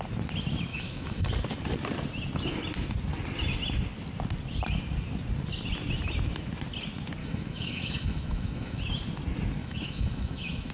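Dry sticks knocking and snapping as they are laid onto a small campfire of twigs, with sharp clicks scattered throughout, the loudest about three seconds in. A bird chirps over it in short calls, repeated every second or so.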